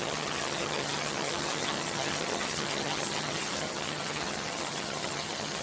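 Heavy rain falling steadily on a wet surface: a dense, even hiss of many drops.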